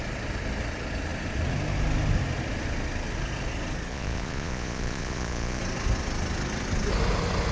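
Motor vehicle engine and road noise: a steady low rumble, with an engine hum swelling about one and a half seconds in and the sound growing brighter near the end.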